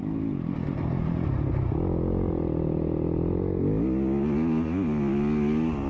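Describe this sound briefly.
Yamaha YZ250F four-stroke single-cylinder dirt bike engine revving up and down under way.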